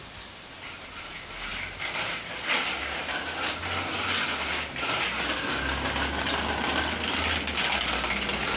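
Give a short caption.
Small child's bicycle with training wheels rolling over paving, with rattling and clicking over a steady hiss.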